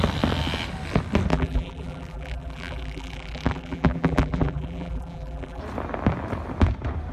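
Aerial fireworks bursting overhead: irregular bangs and crackles, some single and some in quick clusters, with the voices of a crowd underneath.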